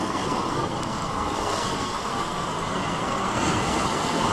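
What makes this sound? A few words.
ocean surf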